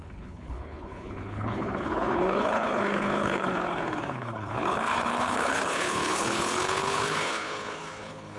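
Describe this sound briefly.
Muscle-car V8 engines revving hard during burnouts and donuts, the revs sweeping up and down again and again, with tyres spinning and squealing on the pavement.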